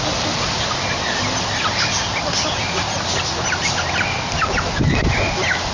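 Young chickens foraging: scattered short, high cheeps that come thicker from about one and a half seconds in, with a brief low bump about four and a half seconds in.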